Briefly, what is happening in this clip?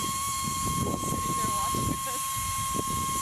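Compressed helium hissing steadily from a gas cylinder into a high-altitude weather balloon, with a thin steady whistle over the hiss. The sound starts and stops abruptly, with a low wind rumble and a few voices underneath.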